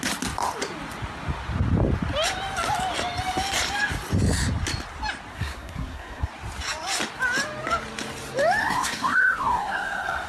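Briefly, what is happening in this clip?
Young children's high-pitched voices, calls and squeals several times, with low knocks and scrapes in between.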